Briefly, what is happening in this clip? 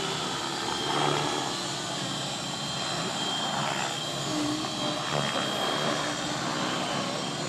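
Several radio-controlled model helicopters flying at once, their engines and rotors making a steady whine of several overlapping pitches.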